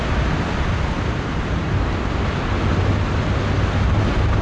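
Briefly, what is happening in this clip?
Ocean surf washing onto a sandy beach, a steady hiss of breaking and running water with wind rumbling on the microphone.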